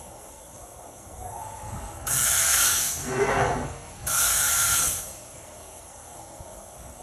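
Fanuc RoboDrill Mate turret tool changer in the middle of a tool change: two loud hisses of compressed air, each about a second long and about two seconds apart. Between them a short mechanical whir sounds as the tool magazine indexes.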